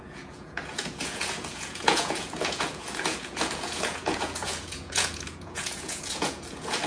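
Paper gift bag and tissue paper rustling and crinkling in short, irregular spells, with a few light knocks, as small gifts are packed into the bag.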